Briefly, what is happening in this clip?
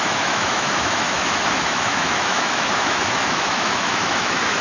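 Spring-fed stream rushing over moss-covered rocks in whitewater rapids, a loud, steady rush of water.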